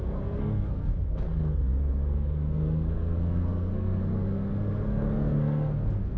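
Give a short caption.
Suzuki Swift's small petrol engine, heard from inside the cabin while driving.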